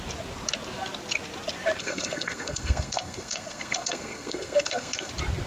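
Computer keyboard keys clicking faintly and irregularly as someone types a line of text.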